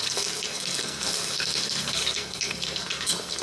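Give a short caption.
Squares of bread topped with minced pork deep-frying in a wok of hot oil: a steady, dense sizzle full of fine crackles and pops.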